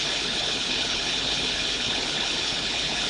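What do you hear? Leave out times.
Hot air rework station blowing a steady hiss of hot air, preheating a graphics card's circuit board so that the connector's solder melts for desoldering.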